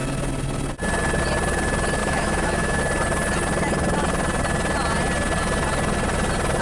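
Helicopter in flight heard from inside the cabin: loud, steady rotor and engine noise with a constant high whine, briefly dropping out about half a second in.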